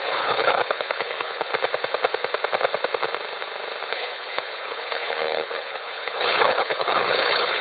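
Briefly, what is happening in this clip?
Shortwave AM radio receiver static and hiss from a small external speaker as the dial is tuned down through the 3 MHz band.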